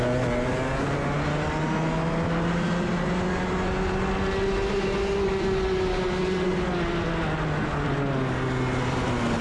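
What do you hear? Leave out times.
Engine of a 125cc racing kart at full speed on track, its revs climbing and dropping again and again as it accelerates out of corners and brakes into the next.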